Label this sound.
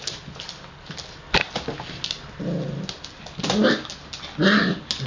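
puppy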